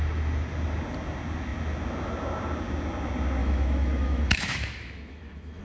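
A 6-inch King Dragon canister shell fires from its mortar tube about two-thirds of the way in: one sharp thump of the lift charge, with a short echo. Before it there is a steady low rumble.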